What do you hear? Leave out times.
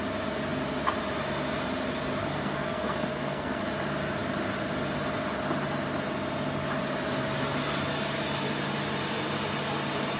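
Mazak INTEGREX 400 SY CNC multitasking lathe standing powered up: a steady machine hum with a constant whine above it, and a few light ticks.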